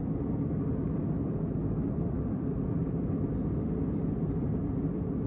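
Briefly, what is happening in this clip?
Steady cabin noise of an Airbus A321LR in cruise flight, heard inside the cabin at a window seat: engine and airflow make a deep even rumble with a low steady hum.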